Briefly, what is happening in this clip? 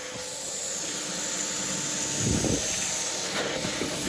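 Sapphire Scientific upholstery extraction tool hissing as it sprays hot water and vacuums it back up off a cotton cushion, driven by an E600 hot-water extractor.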